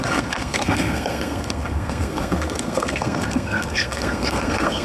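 Plastic wiring connectors on a Sur-Ron Light Bee electric motorcycle's battery being handled and pushed home: a few sharp clicks in the first half second, then scattered lighter clicks and fumbling.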